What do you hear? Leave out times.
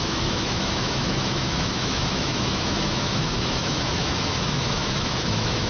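Grotto Falls, a waterfall pouring down onto rock into a pool.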